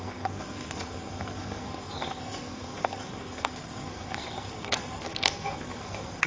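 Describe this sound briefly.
A Maine Coon kitten's paws and claws clicking and tapping lightly on a wooden parquet floor as it scampers about dragging a feather boa. The light clicks come at irregular intervals over a steady low hum.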